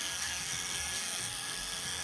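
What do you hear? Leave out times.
Wahl Bravura hair clipper running steadily with a freshly sharpened Wahl 5-in-1 blade, its motor buzz steady while test string is fed into the blade, with a few faint ticks. This is the test cut after sharpening, and the blade cuts the string.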